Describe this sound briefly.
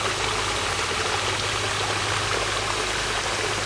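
A small, shallow woodland stream running over rocks and stones, a steady rushing and trickling of water.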